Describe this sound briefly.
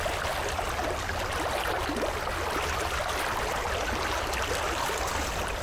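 Calm sea water lapping and gurgling among shoreline rocks: a steady wash of small waves dotted with little splashes and drips.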